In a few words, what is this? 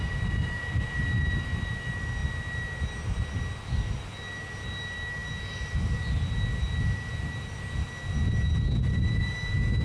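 wind and surf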